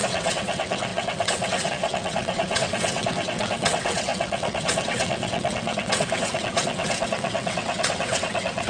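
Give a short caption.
Large-scale garden model train running close by: the motor and gears whir steadily while the wheels tick over the track in a dense stream of clicks.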